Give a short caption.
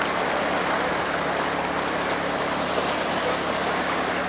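Swift river current rushing over rocks around wading legs, with the steady hum of a small engine underneath, the generator that powers the electrofishing barge.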